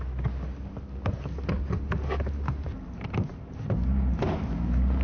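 Plastic interior trim being handled and fitted back into place: a series of irregular clicks and knocks over a low steady hum.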